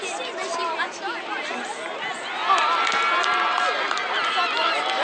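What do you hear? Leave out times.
Indistinct, overlapping chatter of spectators and players at an outdoor youth soccer game, many voices at once with no single clear speaker.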